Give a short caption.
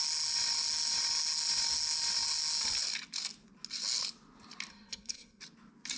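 Small electric motor of a battery-powered fishing line remover whining steadily as it draws fishing line off a spinning reel.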